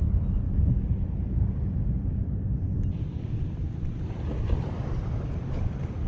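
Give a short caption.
Wind buffeting the microphone over the low wash of small surf.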